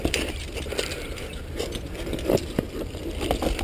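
Scattered light scrapes and clicks of a climber's hands and shoes moving on limestone rock, over a steady low rumble.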